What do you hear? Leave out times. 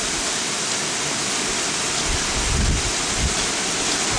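Wind on the microphone: a steady rushing hiss with a few irregular low buffets.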